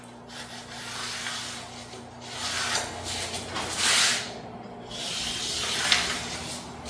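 Soapstone marker scratching across a steel plate in a few short strokes while drawing cut lines; the loudest stroke comes about halfway through. A steady low hum runs underneath.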